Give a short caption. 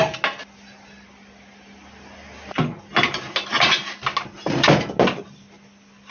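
Irregular clatter, knocks and rattles of metal bike parts and tools being handled on a wooden workbench while a pocket bike is dismantled, over a steady low hum.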